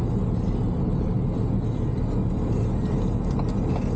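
Steady low rumble of a car driving along a city road: engine and tyre noise.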